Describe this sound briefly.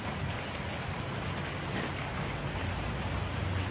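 Steady rain falling on hard ground, with a few sharp drip clicks and a low steady hum underneath.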